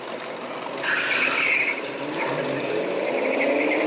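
1967 Mustang GTA's 390 V8 revving with a rising pitch, with a high-pitched tyre squeal about a second in that lasts about a second.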